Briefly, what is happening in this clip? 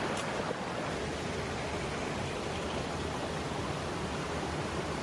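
River water rushing steadily: a loud, even wash of noise from a fast-flowing stream.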